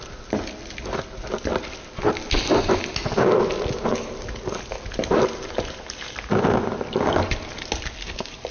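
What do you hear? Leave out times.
Hands squeezing and crumbling soft gym chalk blocks and loose chalk powder in a metal bowl: irregular soft crunches and crackles.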